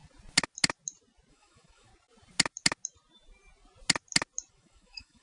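Computer mouse button double-clicked three times: three pairs of sharp clicks, the two clicks in each pair a fraction of a second apart and the pairs about one and a half to two seconds apart.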